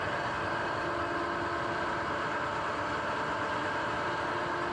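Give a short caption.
Sur-Ron X electric dirt bike's motor and drivetrain whining while riding, several steady tones that drift gently up and down in pitch with speed, over a continuous rush of wind and tyre noise.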